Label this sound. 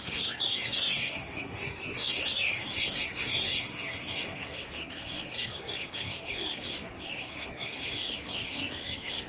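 birds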